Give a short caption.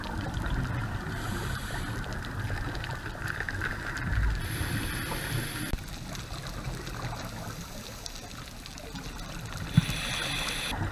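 Underwater sound picked up by a camera in its housing.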